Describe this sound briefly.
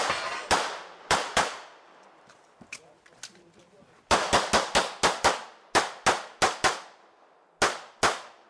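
Pistol shots fired in rapid strings of many shots, separated by short pauses. Many hits set steel targets ringing with a metallic clang.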